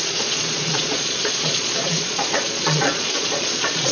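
Chopped small onions (shallots) sizzling in hot oil in a frying pan, a steady hiss dotted with small crackles that starts as they hit the oil.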